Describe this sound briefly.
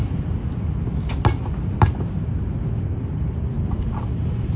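Basketball bouncing on a concrete court.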